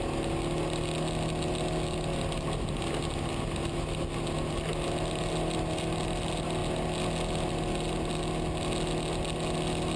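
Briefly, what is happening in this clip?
Side-by-side UTV engine running under way, heard from inside the open cab.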